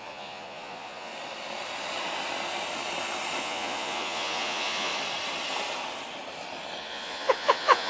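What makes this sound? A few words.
fountain firework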